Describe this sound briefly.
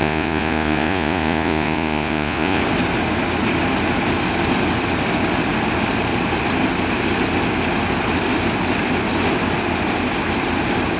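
Eicher tractor's diesel engine running steadily, driving a tractor-mounted mini harvester whose unloading auger is discharging threshed grain. The machine noise is continuous and even.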